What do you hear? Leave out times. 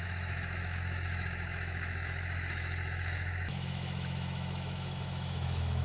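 Small farm tractor's engine running steadily with a deep hum, its level jumping up and down abruptly several times.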